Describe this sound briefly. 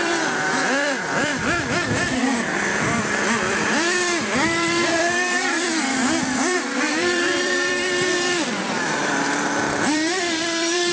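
Two radio-controlled monster trucks driving on gravel, their motors running with a pitch that keeps rising and falling as they speed up and slow down.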